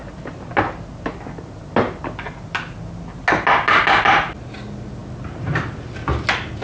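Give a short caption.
A spoon knocking and scraping against a plastic manual chopper bowl as chopped onion is emptied out: scattered clicks.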